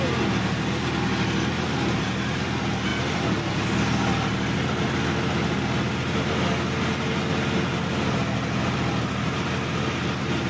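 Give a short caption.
Sonalika DI-50 RX tractor's diesel engine running steadily while the tractor is driven across a wet field, heard close up from the driver's seat.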